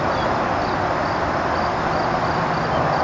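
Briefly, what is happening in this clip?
A diesel-hauled commuter train passing on the mainline.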